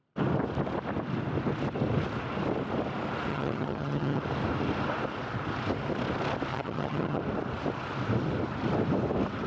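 Vought F4U Corsair's Pratt & Whitney R-2800 radial engine running as the fighter taxis toward the microphone, a steady, loud rumble mixed with wind noise on the microphone. It comes in suddenly just after the start.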